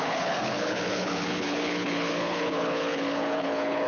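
Two cars doing side-by-side power skids (burnouts), their engines held at high revs, the pitch dipping and climbing a few times, over the hiss of spinning rear tyres.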